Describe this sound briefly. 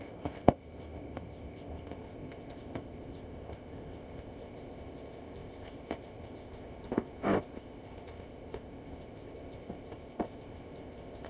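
Scattered metal clinks and knocks as steel engine parts and a timing gear are handled and set against the engine's front gear plate, over a steady workshop hum with a faint high tone.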